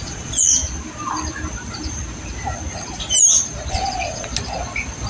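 A bird chirping twice, two short high calls about three seconds apart, over a faint steady high-pitched tone.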